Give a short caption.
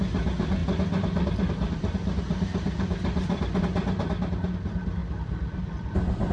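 65 hp Case steam traction engine running under belt load driving a Frick sawmill, its exhaust chuffing in rapid, steady beats over a steady hum.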